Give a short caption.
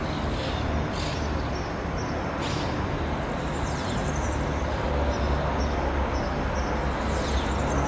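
City street ambience: a steady low rumble of distant traffic, with small birds chirping now and then.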